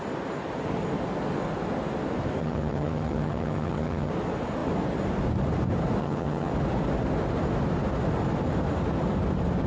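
Wind blowing on the microphone: a steady rush with a low rumble that grows stronger about halfway through.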